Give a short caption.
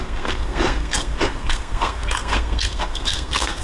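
Crisp caramel biscuits being bitten and chewed close to the microphone: a run of irregular dry crunches, over a steady low hum.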